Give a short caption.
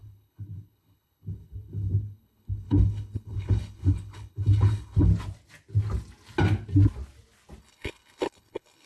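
A gloved hand squeezing and kneading raw ground beef in a bowl: irregular wet squelching and soft slaps.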